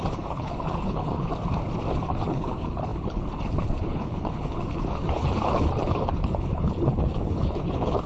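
Water rushing and splashing under and around an inflatable raft tube as it slides down a water slide flume, a steady noisy rush with wind buffeting the microphone.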